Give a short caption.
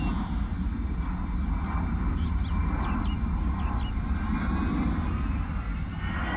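Avro Vulcan's four Olympus jet engines heard as a low distant rumble that slowly grows louder.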